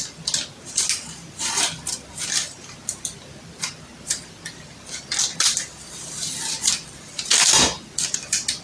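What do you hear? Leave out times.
Kitchen knife slicing through a log of vanilla and chocolate cookie dough on parchment paper: faint, irregular cuts and taps.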